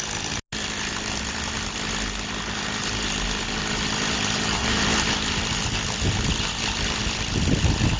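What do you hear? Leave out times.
A hammer striking a galvanized steel floor track laid on a concrete slab: a run of sharp, separate metallic blows.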